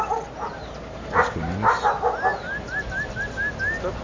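German Shepherd dog barking twice, about one and a half seconds in, then a quick run of short, rising, high-pitched chirps, about five a second, near the end.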